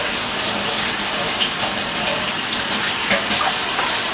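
Kitchen tap running: a steady, even rush of water.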